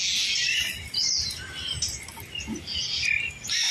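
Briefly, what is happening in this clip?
Dry straw rustling in several short bursts as it is handled and pressed onto a bamboo frame, faint.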